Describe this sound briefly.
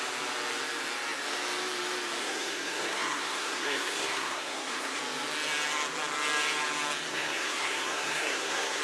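270cc micro sprint cars racing on a dirt oval, their engines whining up and down in pitch as they power through the turns and down the straights, several engines overlapping.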